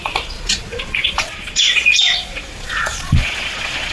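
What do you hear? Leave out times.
Small birds chirping intermittently.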